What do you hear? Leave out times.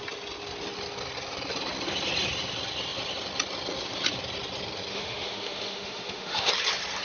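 Battery-powered toy car track running, with die-cast metal toy cars rattling and clicking along the plastic track.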